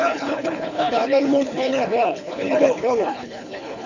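Crowd chatter: several men's voices talking over one another, none standing out.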